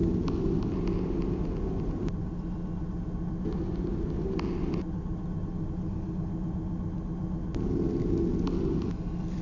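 Steady low rumble of a car in motion, heard from inside the vehicle. A slightly higher hum swells and fades a few times, and there are a few faint clicks and rattles.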